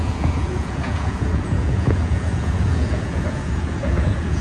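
Cabin sound of an Alstom NS-16 rubber-tyred metro train running between stations: a steady, loud low rumble from the running gear and traction.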